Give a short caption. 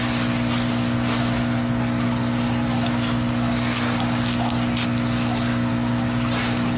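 Sauce simmering in a pan: faint, scattered small bubbling ticks over a steady low hum.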